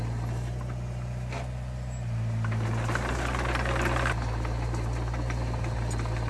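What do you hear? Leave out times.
Heavy diesel engine of earthmoving machinery running steadily.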